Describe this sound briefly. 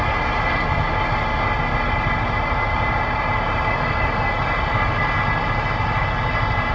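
Case IH 8230 combine harvester running while it harvests soybeans and unloads through its auger into a grain cart: a steady engine rumble under a constant high whine of several steady tones.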